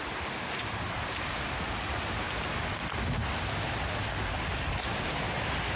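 Steady rush of the Yellowstone River flowing fast over a rocky bed, with wind buffeting the microphone.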